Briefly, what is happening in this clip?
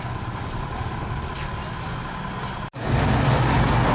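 Road traffic.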